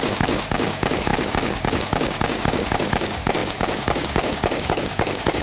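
Rapid gunfire from a DPMS Mark 12 AR-15 rifle: a fast, unbroken string of shots, several a second.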